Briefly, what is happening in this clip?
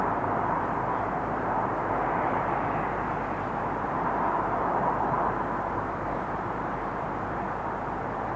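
Distant road traffic at night.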